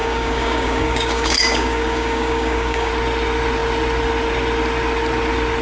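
Steady background hum of a small room, with a thin held tone over a low rumble, and one light click about one and a half seconds in.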